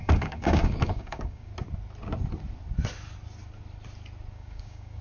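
A few dull knocks and thumps, the two loudest close together near the start and weaker ones about three seconds in, followed by a steady low hum.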